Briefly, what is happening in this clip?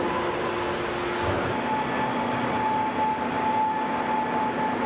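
Steady car-plant machinery noise: a wide rumble with faint held whining tones.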